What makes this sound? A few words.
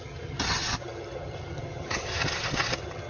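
arc welder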